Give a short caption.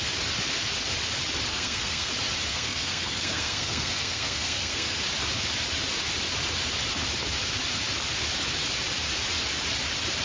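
Steady rain falling, an even hiss with a few single drops heard now and then.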